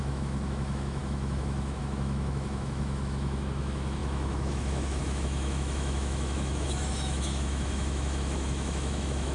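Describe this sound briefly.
Engine of a small wooden tour boat under way, a loud, steady low drone that holds one pitch.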